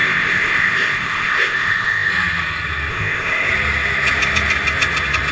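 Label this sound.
snowmobile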